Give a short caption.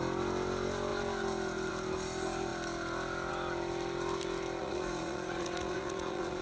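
Polaris RZR XP 1000's parallel-twin engine revving under load as the side-by-side churns through a deep mud hole.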